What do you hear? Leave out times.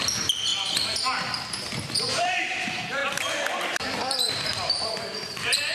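Live basketball game in a gymnasium: the ball bouncing on the hardwood court among players' footwork, with players' voices calling out, all echoing in the large hall.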